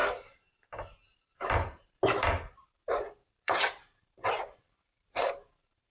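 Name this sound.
spoon stirring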